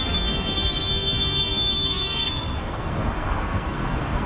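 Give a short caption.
City street traffic: a steady rumble of passing vehicles.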